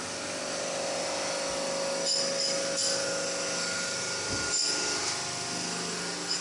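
A steady machine hum with a few steady tones, like a small electric motor running, broken by several short, light clicks.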